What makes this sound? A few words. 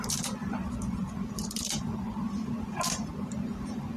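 mortar and pestle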